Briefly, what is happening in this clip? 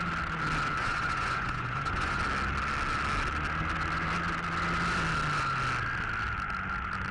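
Swissauto 250 cc four-stroke kart engine at racing speed, heard from on board the kart: the revs fall away under braking and climb again on acceleration several times as it laps the circuit. A steady high whine sits over the engine note.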